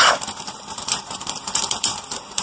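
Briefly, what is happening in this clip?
Two forks tossing fettuccine in a frying pan: light clicks and scraping of the forks against the pan.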